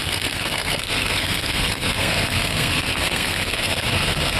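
Hail and heavy rain pelting the car's roof and windshield, heard from inside the cabin: a dense, steady clatter full of sharp ticks.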